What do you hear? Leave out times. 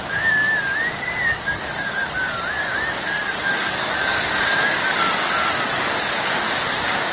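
Steady hiss of heavy rain.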